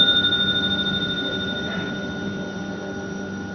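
Hitachi elevator's arrival chime: a single bell-like ding that rings out and slowly fades over about three seconds.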